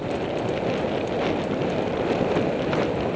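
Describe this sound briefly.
Mountain bike riding noise as heard from a camera on the bike: a steady rush of wind on the microphone and tyres rolling over dirt trail, with scattered clicks and rattles from the bike.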